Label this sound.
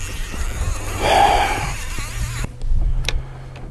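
breathing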